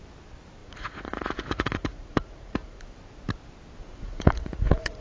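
Crackling and rustling in dry leaf litter and twigs, with scattered clicks, then two sharp knocks close together near the end, the loudest sounds.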